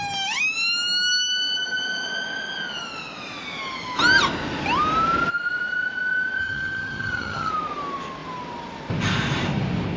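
Ambulance siren wailing in slow rising and falling sweeps, with a brief rapid yelp about four seconds in, heard from inside a car in motorway traffic. The siren stops about nine seconds in, leaving the low rumble of road noise.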